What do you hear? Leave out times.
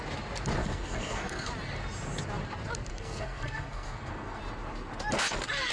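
Car interior road and engine noise on a snowy highway: a steady low rumble with faint ticks.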